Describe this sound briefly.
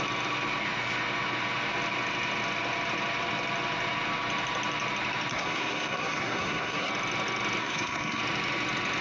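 1981 Lantaine LAM-350H metal lathe running a half-inch two-flute end mill in its chuck, milling the top off a cast-iron half nut holder. Steady machine whine throughout.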